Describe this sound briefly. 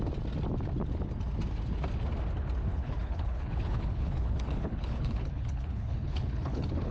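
Safari vehicle driving over a rough dirt track: a steady engine and tyre rumble with frequent knocks and rattles from the bodywork over bumps.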